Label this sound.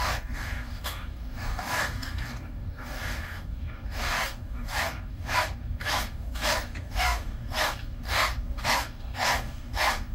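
dog brush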